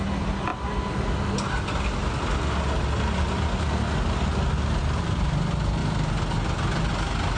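Engine running steadily at idle, a low continuous rumble.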